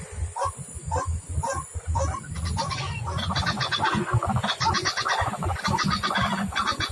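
White-breasted waterhen (ruak-ruak) calling: honking notes repeated about twice a second, breaking into faster, denser chattering from about two and a half seconds in.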